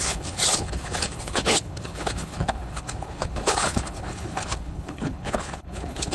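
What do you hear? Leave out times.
Handling of a cardboard Capri Sun box and its foil juice pouches: scraping, crinkling and sharp taps at irregular moments. A steady low rumble of construction outside runs underneath.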